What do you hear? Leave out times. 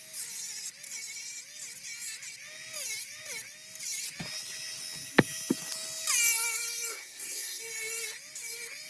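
Small electric hand tool's motor whining.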